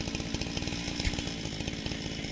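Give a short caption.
Gasoline chainsaw running steadily at an even speed.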